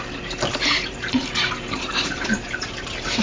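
Water dripping in a turtle tank: a scatter of small irregular plinks and ticks.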